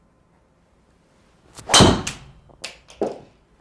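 A driver's clubhead striking a golf ball at about 107 mph club speed: one sharp, loud crack about two seconds in with a short ringing tail, followed by two softer knocks about a second later.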